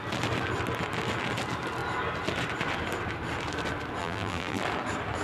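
Coloured pencil tip scratching and tapping on paper in short, scattered strokes, with a louder scrape near the end.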